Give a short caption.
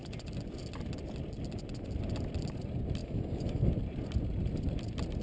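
Bicycle riding over a bumpy dirt trail, picked up by a GoPro carried by a following rider: a steady, dense low rumble from the ground and wind, with a few sharp clicks and knocks from bumps.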